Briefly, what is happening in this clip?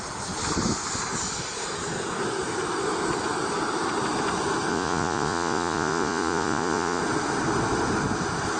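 Small turbine engine of a Skymaster BAE T-45 Goshawk model jet in flight: a steady turbine whine over a rush of air.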